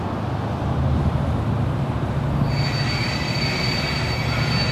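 Passenger train moving away around a curve: a steady low rumble, with a high steady wheel squeal from the coaches' wheels on the curved rail starting a little over halfway in.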